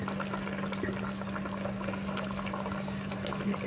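Tomato-and-fish broth simmering in a large pot, bubbling with many small irregular pops, over a steady low hum.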